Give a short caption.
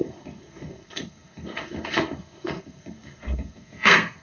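Small objects being handled and set down.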